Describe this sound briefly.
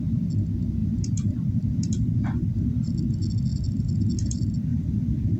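A steady low hum with a handful of faint, sharp clicks scattered through it.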